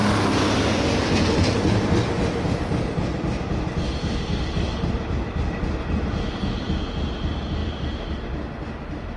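Korean diesel railcar train running on the rails, its rumble and wheel noise loudest at first and fading away over several seconds, with a faint high wheel squeal midway.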